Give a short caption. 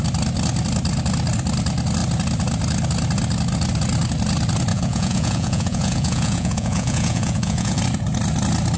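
Car engines running, idling with some revving, as a steady low rumble.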